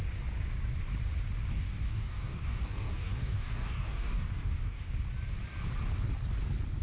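Wind buffeting the microphone of a camera on a hang glider in flight: a loud, steady low rumble of rushing air.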